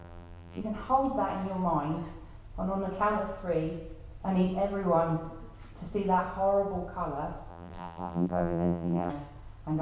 Shetland Wool Week Opening Ceremony, Bowls Hall, Clickimin Leisure Centre, Lerwick, Shetland Islands - Audience participation and the birth of Knitting Pundits
For Shetland Wool Week this year, I decided that I needed to launch a new sound piece. The piece is called Knitting Pundits, and involves myself and my wondrous comrade Louise Scollay (AKA Knit British) commentating on the technical skillz of knitters in the manner of football pundits. We wrote out a script which included a lot of word play around foot-work (football) and sock construction (knitting) and also involving superb puns involving substitutions (as in when you run out of yarn) and so on. We read out our entertaining script and then explained that to really bring the concept alive, we needed some sounds from the audience - the sense of an engaged stadium of knitters, following the play with rapt attention. To collect their responses and to create this soundscape, I read out scenarios in knitting which I then correlated to football. An offside situation; a knitting foul; a goal; winning the match; and making it to the wool cup.
Shetland Islands, UK, 29 September 2015